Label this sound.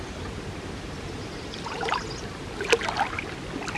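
water splashing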